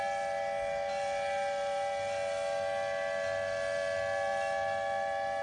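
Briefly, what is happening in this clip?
Ride train's horn blowing two long chord blasts.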